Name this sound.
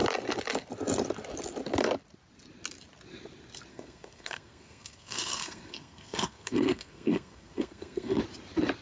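ice chewing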